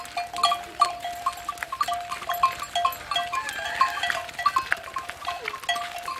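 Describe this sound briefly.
Bells on a herd of water buffalo clanking as the animals walk.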